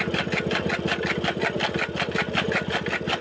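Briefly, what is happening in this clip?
Small petrol engine running steadily under load, belt-driving a toka flywheel chaff cutter that chops green fodder as it is fed in. It makes a continuous fast, even pulsing.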